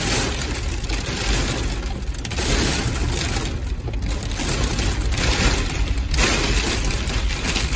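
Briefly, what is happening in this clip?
Heavy rain drumming steadily on an off-road vehicle's windshield and body, over the low rumble of its engine as it drives slowly on a rough dirt trail; heard from inside the cab.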